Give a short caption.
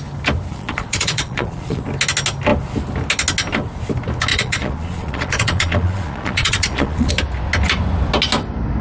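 Torque wrench ratcheting as bolts are tightened to 45 lb-ft.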